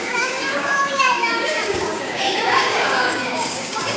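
Many children's voices chattering and calling out over one another in a large hall.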